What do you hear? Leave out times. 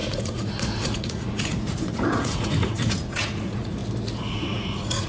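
Kitchen knife filleting a whole muksun whitefish on a wooden cutting board: faint, irregular crunching and clicking as the blade works along the backbone and through the rib bones, with short scraping strokes.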